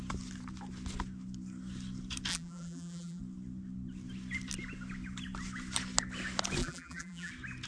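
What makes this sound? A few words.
bird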